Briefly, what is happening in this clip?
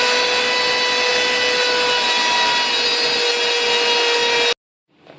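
Router spindle of a homebuilt CNC router running at speed and cutting into wood: a loud, steady high whine with its overtones, over the rush of a dust collector.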